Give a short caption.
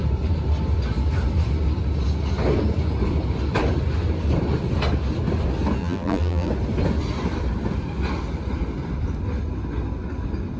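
Freight train running past: a heavy low rumble of the wagons with a fast clatter of wheels over the rail joints.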